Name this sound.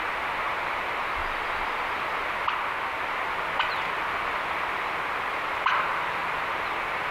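turkey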